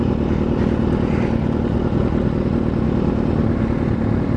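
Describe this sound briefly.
Motorcycle engines idling steadily, a low even rumble with no revving.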